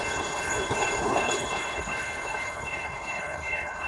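Holiday train's passenger cars rolling past on the rails and moving away, the rumble slowly fading, with a sharp click just at the start. Over it, a steady high ringing tone pulses about three times a second.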